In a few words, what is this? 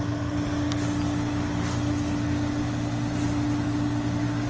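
machine hum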